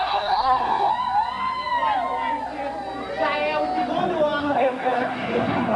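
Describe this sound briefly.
Several people talking at once, overlapping chatter with no single clear voice.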